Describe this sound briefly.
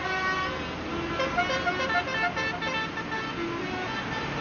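Vehicle horns on parading tractors sounding again and again at several different pitches, some overlapping as chords.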